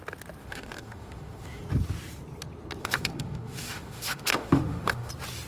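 A stuck plastic cover being prised off a photoelectric beam unit: a run of sharp clicks, cracks and scrapes as it works loose, with a couple of dull knocks about one and a half and four and a half seconds in.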